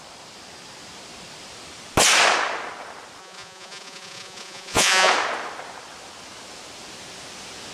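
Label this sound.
pistol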